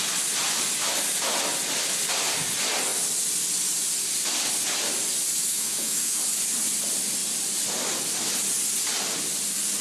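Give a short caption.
A spray polyurethane foam gun hisses steadily as it atomises and sprays insulation foam, with a few short clicks and knocks through the hiss.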